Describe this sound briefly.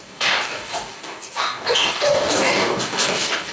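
A shepherd dog barking and whining repeatedly, eager to go out to training.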